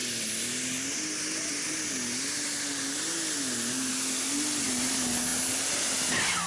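Superstock pulling tractor's diesel engine running flat out under load as it drags the weight sled, its pitch wavering up and down while the tractor bounces. Near the end the engine sound drops away with a falling whine.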